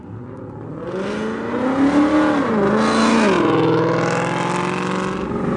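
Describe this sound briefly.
Cars accelerating hard one after another, loud throughout. Their engines rev up in repeated climbing runs, each broken off by a drop in pitch at a gear change.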